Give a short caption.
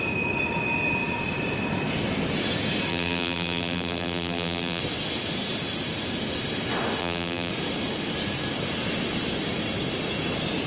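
Freight train of covered hoppers and tank cars rolling past, its wheels squealing in several high, shifting tones over a steady rolling rumble.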